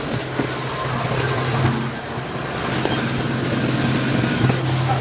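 Soda fountain dispensing a foaming brown soft drink into a plastic cup: the rush and fizz of the pour over a steady low hum, cutting off sharply near the end.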